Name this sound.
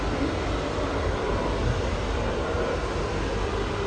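hair dryer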